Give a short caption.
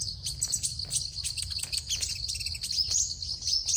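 Sunbirds chirping: a dense, continuous run of short, high, rapid notes, over a steady high whine.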